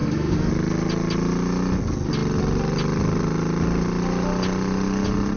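1987 Honda Shadow VT700's V-twin engine accelerating through the gears while riding: the pitch climbs, drops briefly at a gear change about two seconds in, then climbs again, with another change near the end. The bike runs strongly on a newly fitted vacuum-operated fuel pump.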